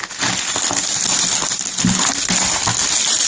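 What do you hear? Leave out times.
Plastic shrink-wrap being torn and peeled off a Blu-ray case, crinkling and crackling.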